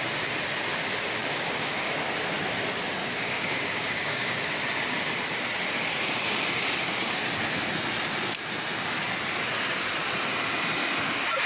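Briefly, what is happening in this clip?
Electric heat gun blowing hot air with a steady, even hiss, drying the wooden waterwheel shaft.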